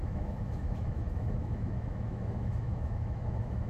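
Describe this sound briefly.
Meitetsu Inuyama Line electric train running at speed, heard from the front of the passenger cab: a steady low rumble of wheels on rails and running gear.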